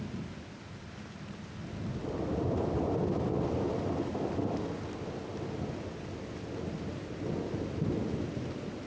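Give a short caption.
Thunder rumbling in a thunderstorm over a steady hiss of rain.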